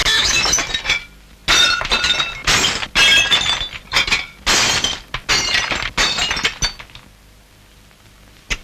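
Porcelain plates smashed one after another, a sharp crash with shards ringing about every second for some seven seconds. After a lull there is one small click, then another crash near the end.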